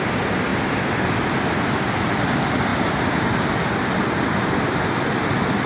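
Steady rush of water pouring over a small concrete weir, an even noise with no breaks.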